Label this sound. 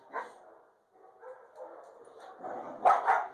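dog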